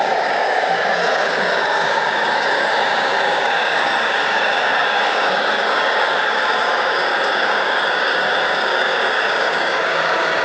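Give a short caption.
Simulated diesel engine sound from the sound module of a radio-controlled Volvo L250G wheel loader, running steadily through a small speaker with little deep bass.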